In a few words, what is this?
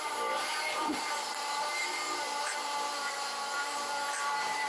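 motor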